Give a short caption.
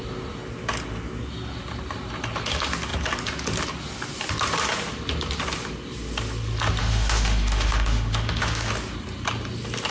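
Typing on a computer keyboard.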